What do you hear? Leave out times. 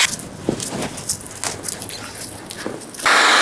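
Laifen Swift high-speed brushless hair dryer blowing on hair held on a round brush: a steady rushing hiss that cuts off and comes back abruptly several times, with quieter stretches of scattered small clicks in between.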